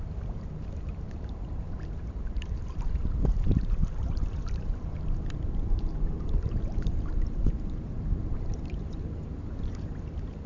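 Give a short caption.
Small waves lapping and splashing at the shoreline.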